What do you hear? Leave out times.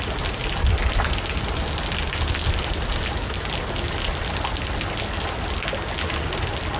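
Steady heavy rain, dense drops splashing onto a wet surface.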